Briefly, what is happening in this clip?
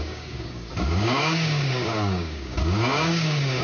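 Honda Prelude 5G VTi's 2.2-litre VTEC four-cylinder, heard at the tailpipe through its original exhaust manifold and catalytic converter, being revved in neutral.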